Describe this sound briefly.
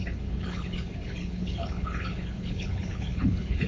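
Harbour water lapping and dripping against the waterfront over a steady low hum of ship and harbour machinery.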